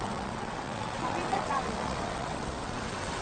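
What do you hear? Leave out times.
Street traffic noise: a steady wash of passing cars.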